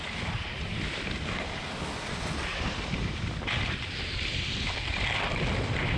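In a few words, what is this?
wind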